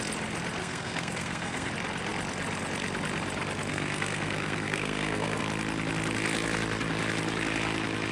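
Helicopter engine and rotor running steadily, a continuous low drone with even tones that strengthens a little about halfway through.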